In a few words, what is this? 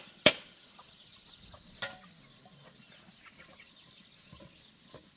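bamboo knocking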